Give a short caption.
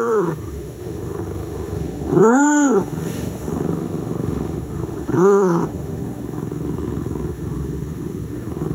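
Domestic tabby cat purring steadily.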